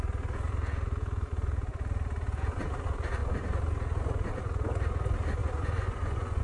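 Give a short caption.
Adventure motorcycle engine running on a dirt trail, its rumble swelling and easing as the throttle opens and closes.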